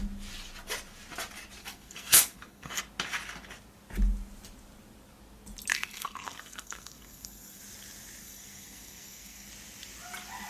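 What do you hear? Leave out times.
Sprite poured from a plastic bottle into a metal tumbler.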